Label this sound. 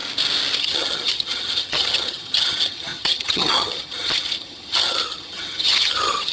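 footsteps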